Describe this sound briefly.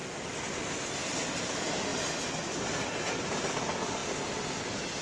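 Freight train cars rolling past, a steady loud rumble of steel wheels on the rails.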